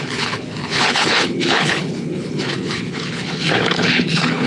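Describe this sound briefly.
Hands lathering a soaked, softened bar of Lervia milk soap and a foam sponge in a basin of suds: wet, frothy rubbing and squeezing in quick, even strokes.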